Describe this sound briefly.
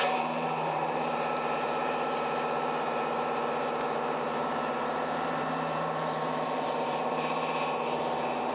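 Large Unisign Uniport CNC machining centre milling a steel railway bogie frame under coolant spray: a steady machine drone with several held tones and a hiss. The sound shifts abruptly a few times.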